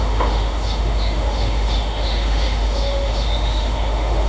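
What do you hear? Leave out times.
Excavator working a loaded peat wagon over a lorry.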